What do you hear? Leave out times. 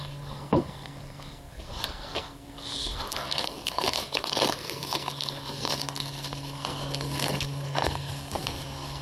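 Hands handling small Dzus clip hardware (springs and washers) and its packaging.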